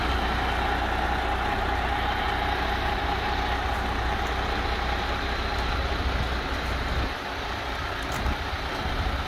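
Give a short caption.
MAN TGX 480 tractor unit's D26 inline-six diesel idling steadily, heard close to the truck.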